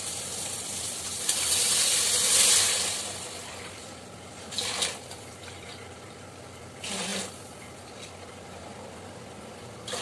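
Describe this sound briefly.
Water poured into a large aluminium cooking pot over fried masala, adding the cooking water for bagara rice.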